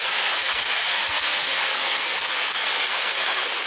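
Hailstones falling hard onto paving and lawn: a loud, dense, steady clatter, with scattered low thuds of heavier strikes.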